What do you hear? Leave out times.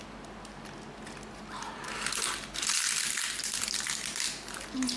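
A person eating, biting into and sucking shellfish meat out of a bundle of shells held to the mouth.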